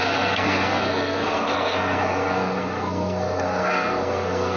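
Police helicopter flying overhead: a steady low drone from its rotor and engine, with a few faint clicks.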